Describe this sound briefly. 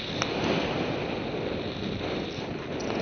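Wind rushing over the microphone of a wing-mounted camera on a hang glider in flight: a steady rush of airflow noise.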